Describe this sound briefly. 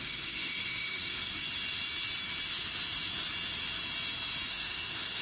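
Antonov An-124's four D-18T turbofan engines at taxi power as the freighter rolls close past. A loud steady rush of jet noise with several high steady whining tones over it.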